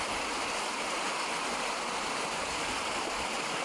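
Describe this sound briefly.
Brown floodwater rushing over a submerged ford in a river in spate: a steady rush of water.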